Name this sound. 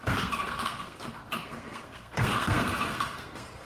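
punching bag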